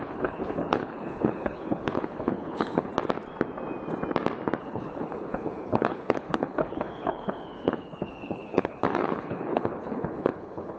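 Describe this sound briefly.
Aerial firework shells bursting in quick succession: many sharp bangs over continuous crackling.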